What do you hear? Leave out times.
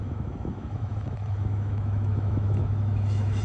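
Class 43 HST diesel power car of a Network Rail New Measurement Train running through, a steady low diesel drone that swells as it comes past.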